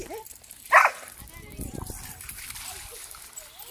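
A dog barks once, short and sharp, about a second in, then splashing as a dog runs through shallow stream water.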